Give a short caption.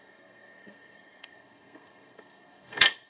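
Metal parts of a Vigorelli sewing machine being handled: a faint steady background hum.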